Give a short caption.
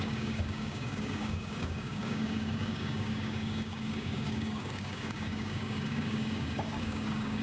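Steady drone of a small gillnet fishing boat's engine and net-hauling machinery running as the net is hauled aboard, with a couple of faint knocks.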